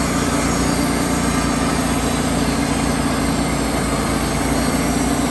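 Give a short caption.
Wood-Mizer LT35 portable band sawmill running, its engine going steadily while the band blade cuts along a log and the chute blows out sawdust.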